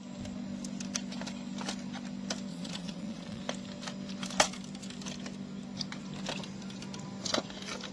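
Metal wire cage rattling and clicking irregularly as a hand grips and moves it, over a steady low hum.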